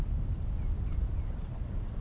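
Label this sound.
wind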